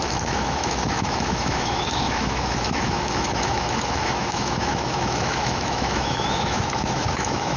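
Hoofbeats of a bay horse loping and turning on arena sand, an irregular run of thuds and clicks.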